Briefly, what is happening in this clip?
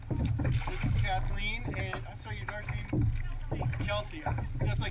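Water slapping and sloshing against a plastic kayak hull as it is paddled, in irregular dull thumps and splashes. The sound is muffled by a GoPro's waterproof housing.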